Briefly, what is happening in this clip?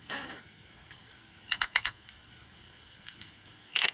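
Cardboard retail box of a small speaker being handled and opened.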